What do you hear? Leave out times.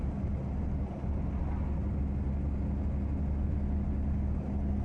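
Truck engine running steadily under way, heard from inside the cab with road noise.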